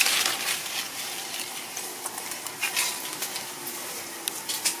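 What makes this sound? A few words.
rustling leaves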